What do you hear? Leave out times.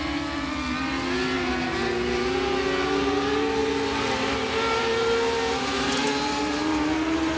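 Mini sprint race cars running laps on a dirt oval, two or more engines heard together, their pitch rising and falling over and over as they accelerate and back off around the track.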